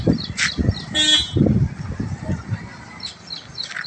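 A short vehicle horn toot about a second in, over low irregular rumbling. A bird chirps quickly and repeatedly near the end.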